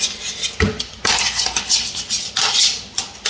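A metal spoon scraping thick yogurt out of a plastic tub into a plastic mixing bowl: a series of short scrapes and knocks, the sharpest about a second in.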